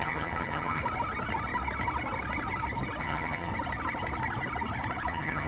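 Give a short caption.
Shaper Origin handheld CNC router's spindle running steadily, its spiral end mill cutting in a trochoidal milling pass, with a steady whine.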